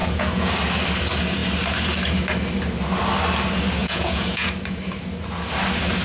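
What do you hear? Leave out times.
A hairbrush drawn again and again through long hair close to the microphone: a run of brush strokes, each a brief bristly swish, over a steady low hum.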